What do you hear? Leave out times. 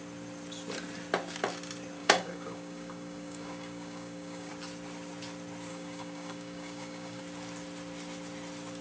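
Steady hum made of several held tones.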